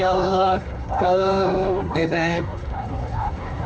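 A man's voice calling out in long, drawn-out held syllables, chant-like, with short breaks between the calls: voice only.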